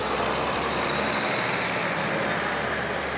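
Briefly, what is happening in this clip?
Belarus MTZ-1221 tractor's six-cylinder diesel running steadily under load as its mounted SKIF-4.8 cultivator's tines tear through dry soil, with a dense steady hiss over the engine.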